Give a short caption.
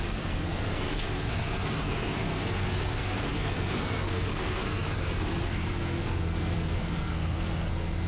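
Heavy diesel vehicle's engine running steadily with a deep, even drone, its speed wavering only slightly.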